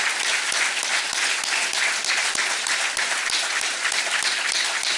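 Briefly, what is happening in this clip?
Audience applauding.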